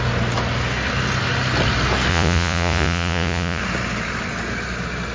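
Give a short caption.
Open military jeep driving, its engine running with a steady low hum and road noise.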